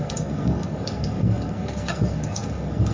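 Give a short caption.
A pan of refined oil heating on a gas stove: scattered faint ticks and clicks over a low steady hum.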